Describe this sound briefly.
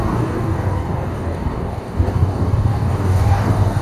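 Motorbike engine running steadily while riding through busy street traffic.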